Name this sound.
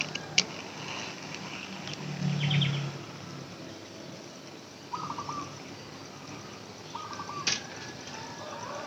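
outdoor ambience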